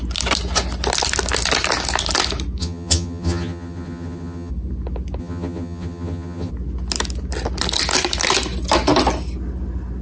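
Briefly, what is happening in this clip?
Clear plastic packaging of a ballpoint pen set crinkling and crackling as it is handled and opened, in three bursts.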